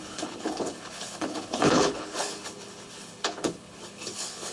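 Plastic cabinet of a radio cassette player being prised apart by hand: a click, a louder creaking scrape about two seconds in, then two quick sharp clicks.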